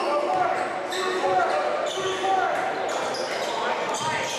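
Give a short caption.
Live sound of a basketball game in a gym: a basketball bouncing on the hardwood court amid indistinct calls and shouts from players and spectators, echoing in the hall.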